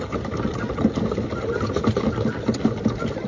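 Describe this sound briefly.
A crowd of goat kids sucking and slurping on the teats of a multi-bottle feeder: a rapid, irregular clatter of sucking and smacking sounds.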